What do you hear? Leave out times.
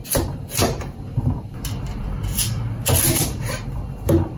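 Kitchen knife cutting vegetables on a plastic cutting board.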